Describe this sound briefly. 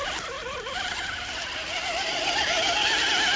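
Electric RC scale crawlers' motors and gearboxes whining, the pitch rising and falling with the throttle, broken by a few sudden cuts.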